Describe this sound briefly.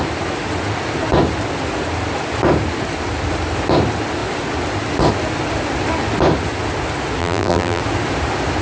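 Sledgehammer blows on red-hot breaker-chisel steel held on an anvil, forging it into a machete blade.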